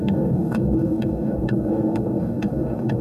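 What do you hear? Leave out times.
Car cabin noise while driving: a steady low rumble of engine and tyres on the road.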